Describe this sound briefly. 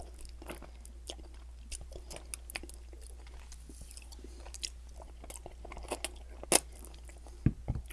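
Close-miked chewing and biting of saucy ribs dipped in cheese sauce, with many small wet mouth clicks.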